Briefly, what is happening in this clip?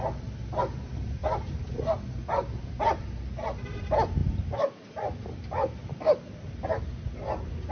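A low, steady rumble.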